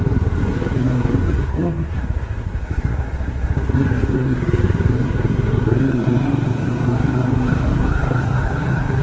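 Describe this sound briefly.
Motorcycle engine running while the bike is ridden slowly along a street.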